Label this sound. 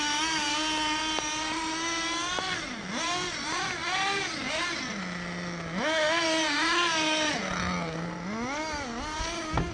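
RC car engine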